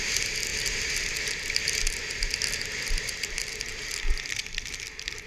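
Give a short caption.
Strong wind of about 30 knots, gusting stronger, blowing over the camera's microphone: a steady rushing hiss full of constant crackling, with occasional louder gusts. A kitesurf kite's nylon canopy is flapping in it.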